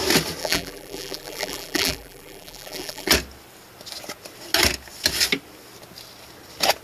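Hockey trading cards being slid one by one off the front of a stack in gloved hands, each card giving a short crisp flick or snap, about six of them spaced a second or so apart.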